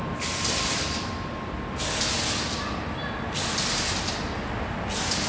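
Illuminated falling-water curtain pouring into the dock in repeated surges, a hissing rush that starts again about every one and a half seconds over a steady low city rumble.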